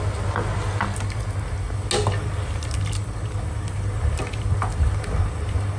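Metal ladle stirring meat in a stainless steel pot of water, clinking against the pot several times, loudest a little under two seconds in, over a steady low hum.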